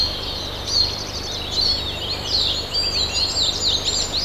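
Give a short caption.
Several songbirds singing at once, a chorus of quick, overlapping high chirps and trills.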